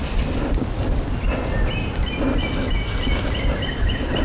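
A songbird singing a quick run of about nine clear, evenly repeated notes, over a low outdoor rumble with a few soft thumps.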